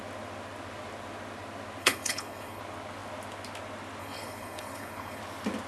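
Ground pork sizzling steadily in a frying pan over a low steady hum, with a sharp click of a utensil against the pan about two seconds in and a duller knock near the end.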